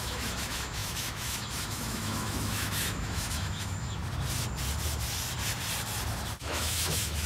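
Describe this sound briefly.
Cloth rag rubbed back and forth over a wooden panel, wiping on wood stain.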